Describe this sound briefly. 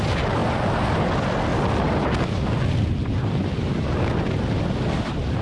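Loud, steady freefall wind rushing over the camera's microphone, the sound of a skydiver falling at speed.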